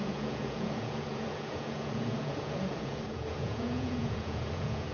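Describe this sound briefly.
Steady low mechanical hum over a constant hiss.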